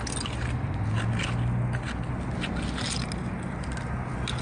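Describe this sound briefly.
Hand digging in privy fill: tools scrape and crunch through loose soil in short, irregular strokes, over a steady low hum.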